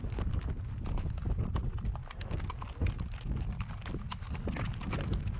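Hooves of a walking string of pack mules clip-clopping irregularly on a rocky dirt trail, over a steady low rumble.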